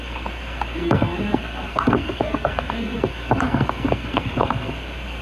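Glue-and-paint mixture being stirred and worked in a container: an irregular run of short clicks and taps.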